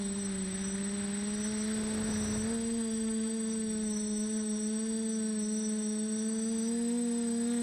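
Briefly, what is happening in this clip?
Multicopter electric motors and propellers buzzing steadily in flight.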